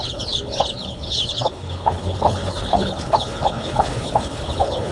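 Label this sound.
chicken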